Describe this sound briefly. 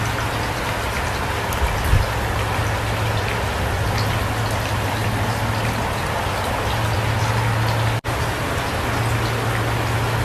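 Steady rain falling.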